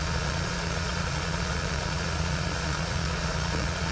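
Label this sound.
background hum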